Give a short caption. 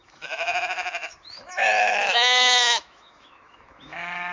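Sheep bleating: about six wavering bleats in three bunches, some overlapping as from more than one sheep, with short quiet gaps between.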